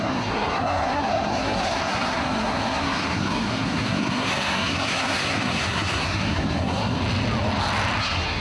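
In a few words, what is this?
jet aircraft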